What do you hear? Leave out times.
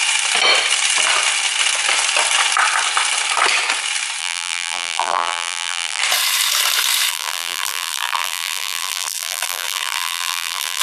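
Chopped vegetables sizzling as they fry in a hot pot, with a wooden spatula clicking and scraping as they are stirred.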